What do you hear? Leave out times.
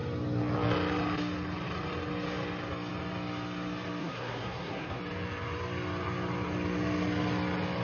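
Holden Commodore burnout car's engine held at high revs while its rear tyres spin on the pad, with tyre noise over the engine.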